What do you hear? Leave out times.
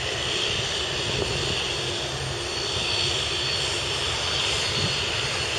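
Airbus A330's twin jet engines running at low thrust as the airliner taxis.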